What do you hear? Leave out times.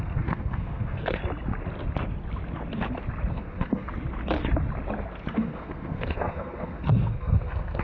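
Kayak under paddle: water rushing and lapping along the hull, with repeated irregular splashes from the paddle blades and a few louder low knocks.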